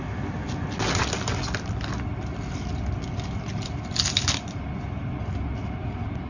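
Crisp lettuce leaves being torn and crinkled by hand, two short crunchy bursts with the second the louder, over a steady low hum.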